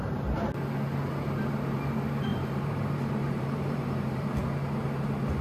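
Blower of a floating-ball air-jet exhibit running steadily: a low drone with a rush of air, the jet holding a ball up in its stream.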